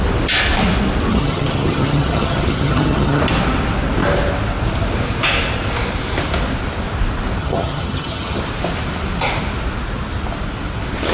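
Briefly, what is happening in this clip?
Scattered knocks and clinks of small glass jars and other materials being picked up and set down on a table, about half a dozen in all.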